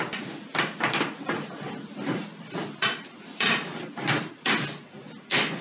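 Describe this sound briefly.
Long thin wooden rolling pin rolling and knocking on a countertop as a ball of dough is rolled out into a large thin round: a few soft knocks early.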